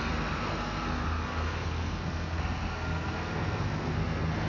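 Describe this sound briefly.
A small boat's motor running steadily, with a constant low hum under a rush of wind and water.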